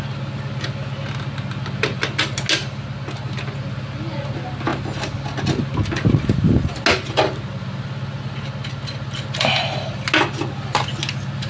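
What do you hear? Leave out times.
Scattered light clicks and rustles of wiring and a TV circuit board being handled, over a steady low hum.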